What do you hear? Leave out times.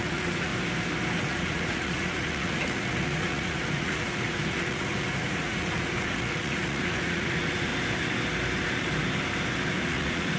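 Steady drone of running machinery with a few constant hum tones, unchanging throughout.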